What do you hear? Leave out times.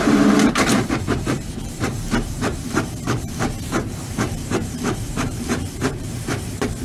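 All-in-one home printer printing a page.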